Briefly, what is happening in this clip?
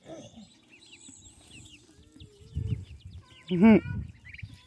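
A flock of young chickens making soft, short, high peeping calls and quiet clucks throughout.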